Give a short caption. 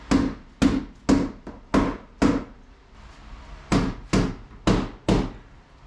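Hammer blows on the metal of a Chevy S10's engine bay, beating it back for clearance because the LS engine's oil pan was hitting the bottom corners.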